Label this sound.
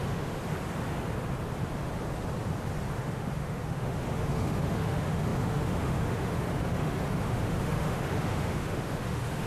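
noise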